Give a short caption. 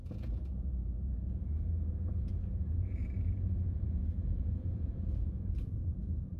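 Steady low road and engine rumble inside the cabin of a 1999 Ford Taurus.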